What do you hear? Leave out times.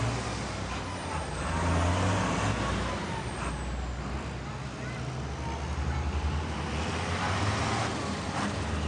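Diesel farm tractor engines running as tractors drive past close by.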